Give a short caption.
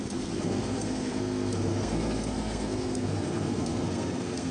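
Small engine of a street go-kart idling while stopped, a steady mechanical chugging close to the microphone.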